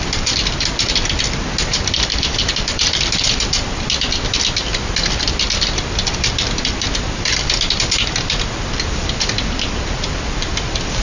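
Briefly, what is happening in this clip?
Typing on a computer keyboard.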